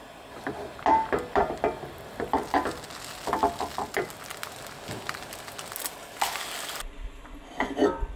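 Cooking a thin egg sheet in a ceramic-coated nonstick frying pan on a gas stove: a run of clinks and knocks of a utensil against the bowl and pan, some with a short ringing tone, mostly in the first half. A brief hiss comes about two-thirds through, and a single knock near the end.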